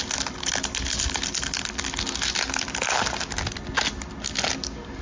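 A foil trading-card pack wrapper crinkling in the hands and being torn open, the loudest rip a little past the middle.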